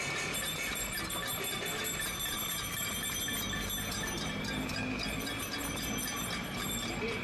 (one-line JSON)
{"title": "Mapesbury Rd, London, UK - Clapping for NHS", "date": "2020-04-23 19:59:00", "description": "recording clapping for NHS from my window", "latitude": "51.55", "longitude": "-0.21", "altitude": "62", "timezone": "Europe/London"}